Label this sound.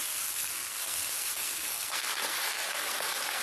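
frying vegetables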